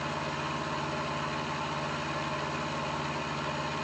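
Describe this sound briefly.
Milling machine running.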